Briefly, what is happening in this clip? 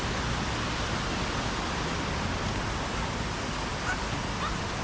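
Ocean surf washing onto the beach, with wind on the microphone.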